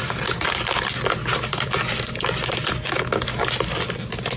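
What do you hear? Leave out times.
Foil-lined snack bag crinkling and rustling as it is worked and pulled open by hand: a steady run of quick crackles.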